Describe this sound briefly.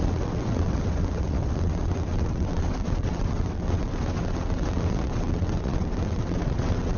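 Steady wind rush on a helmet-mounted camera's microphone, with a motorcycle's engine and road noise underneath, from a touring motorcycle riding at speed.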